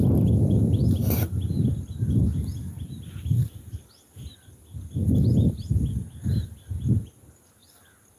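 Gusts of low rumbling noise, typical of wind buffeting a phone microphone, which die away near the end. Small birds chirp repeatedly over them.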